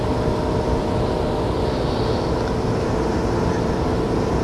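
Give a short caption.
Steady background hum and low rumble, with a few faint constant tones, on a small home cassette recording between spoken sentences.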